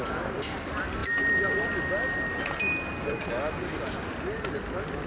Stadtkern, Essen, Deutschland - essen, willy brandt square, sounding play stones
Am Willy Brandt Platz nahe einer Rolltreppe. Der Klang klingender, hier in den Boden eingelassener Spielsteine. Im Hintergrund Gespräche einer Gruppe Alkoholiker und Verkehrsgeräusche der naheliegenden Straße
At the Willy Brandt Platz nearby a moving staircase. The sound of sounding play stones on the pavement. In the background a group of alcoholics and the traffic noise of the nearby street.
Projekt - Stadtklang//: Hörorte - topographic field recordings and social ambiences
29 March 2014, 15:30